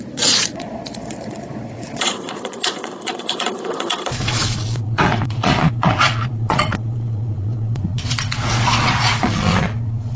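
Ceramic bowls and dishes clicking and knocking as they are handled and set down on a wooden tray and a stainless-steel counter, in scattered light taps. A steady low hum comes in a little under halfway through.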